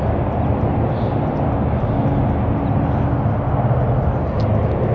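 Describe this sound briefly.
Steady low rumble of distant road traffic, with no single vehicle standing out.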